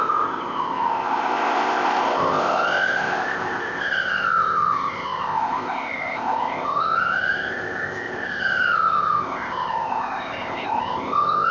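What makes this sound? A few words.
siren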